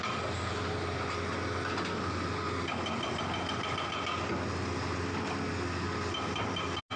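Hitachi tracked excavator's diesel engine running steadily under load, with rapid knocking from its hydraulic breaker hammering at the demolition rubble. The sound cuts out abruptly about six and a half seconds in.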